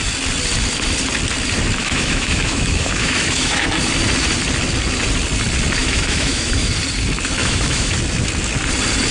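Wind rumble on the microphone with tyre and frame noise from a mountain bike riding downhill on a wet dirt trail, and a few brief knocks from bumps.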